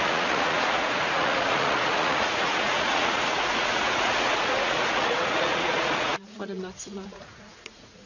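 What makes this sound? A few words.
flowing water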